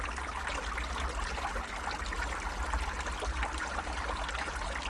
Rosemary's Playground, Woodward Ave. &, Woodbine St, Ridgewood, NY, USA - Snow melting at Rosemary's Playground
The last blizzard left Rosemary's Playground covered with a thick blanket of snow.
This recording captures the sound of the snow melting and going through the drainage system.